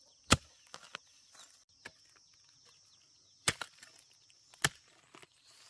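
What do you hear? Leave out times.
A hoe with a bamboo handle chopping into dry soil around clumps of plants.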